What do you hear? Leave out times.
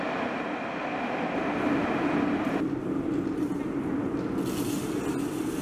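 Modern electric trams running through an underground station: a steady rolling rumble of wheels on rail with a faint rising whine from the motors, heard in several short cuts.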